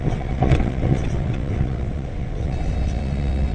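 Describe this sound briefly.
Heavy-goods lorry's diesel engine rumbling, heard from inside the cab.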